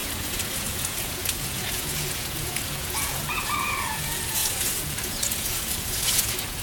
Field record made in rural areas close to San Vicente, Antioquia, Colombia.
Guadua's trees been shaked by the wind.
Inner microphones Zoom H2n placed 1m over the ground.
XY mode.
Antioquia, Colombia, 15 September 2013